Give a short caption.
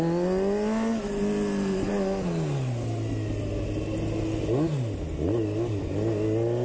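Kawasaki Z1000's inline-four engine running as the motorcycle pulls away and rides through the gears.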